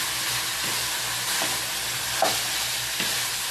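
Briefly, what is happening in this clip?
Sliced hotdogs and ground meat sizzling in a wok over a gas burner as they are stirred with a spatula. A steady frying hiss runs throughout, broken by occasional sharp clacks of the spatula against the pan.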